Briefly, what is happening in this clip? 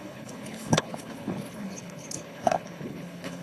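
Metal clinks and taps from handling the steel parts of a monkey wrench, a run of sharp clicks in the quiet. After an abrupt change the clicks give way to a steady hum with a few louder metal knocks.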